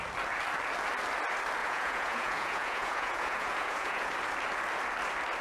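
Studio audience applauding. It starts just after the beginning, swells to full strength within about a second, then carries on steadily.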